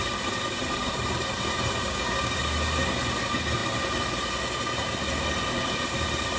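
Steady machine hum with several constant high tones over a low rumble, running without change.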